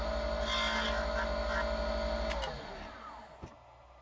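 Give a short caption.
A wood lathe runs while a turning tool scrapes and cuts a spinning stabilized oak pen blank.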